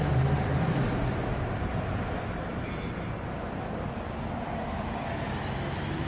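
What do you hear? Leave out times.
Car engine and road-traffic noise heard from inside a car's cabin in city traffic.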